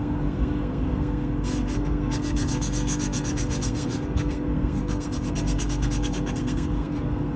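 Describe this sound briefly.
Pink felt-tip marker scratching back and forth on paper in runs of quick strokes with short pauses between them, as it colours in a drawing. A steady low hum runs underneath.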